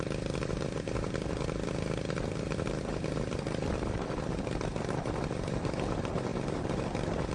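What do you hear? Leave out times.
Racing lawn mower's engine running loud and steady under load as the mower drives down a dirt track.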